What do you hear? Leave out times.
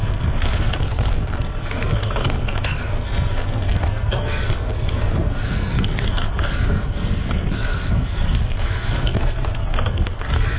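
Wind buffeting a GoPro's microphone on a mountain bike ridden over rough desert ground, with frequent clicks and rattles from the tyres and bike.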